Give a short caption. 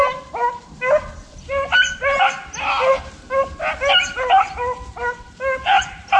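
Hunting beagles baying as they run a rabbit: many overlapping barks and bawls.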